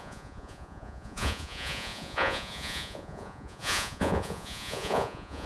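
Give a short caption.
Whirlpool WFO3P33DLXUK dishwasher running its 65 °C main wash.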